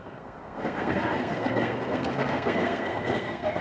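Indistinct chatter of several people talking, becoming much louder about a second in, over a steady low engine hum.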